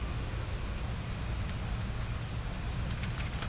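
Semi-truck diesel engine idling with a steady low rumble.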